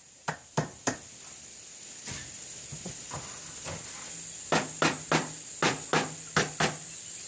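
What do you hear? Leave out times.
Hammer driving nails to fix a rusty corrugated metal sheet onto a wooden box.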